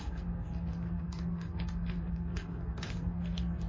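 Light, scattered rustles and taps of paper and fabric being handled on an ironing board, over a steady low hum.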